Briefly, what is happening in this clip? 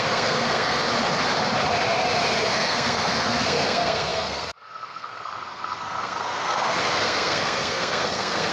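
Eurobahn Stadler FLIRT electric multiple unit passing close by on the rails: wheel-and-rail running noise with a faint steady whine, rising as it approaches.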